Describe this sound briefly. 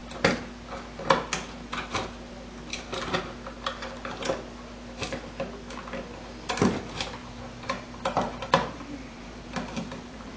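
Irregular small clicks and taps of hands working wires into a blue plastic electrical box overhead, a few of them sharper and louder, over a low steady hum.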